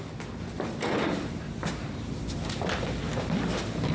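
A few scattered knocks and scuffs from people moving about and handling gear, about four in all, over a steady low room hum.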